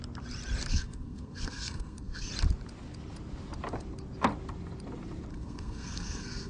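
Handling noises on a kayak while a hooked fish is fought and landed: a few short hissy rustles, two low thumps and a couple of sharp clicks, one with a quick falling squeak.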